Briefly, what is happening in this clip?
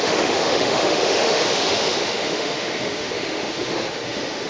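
Ocean surf breaking on the shore: a steady rush of foaming water that swells and ebbs, with a few louder hissing surges.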